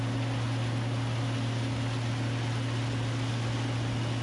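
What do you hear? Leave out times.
Gleaner combines running in the field: a steady engine drone under the noise of crop going through the machine.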